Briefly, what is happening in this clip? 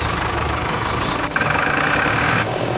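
Tractor engine running steadily with a low rumble.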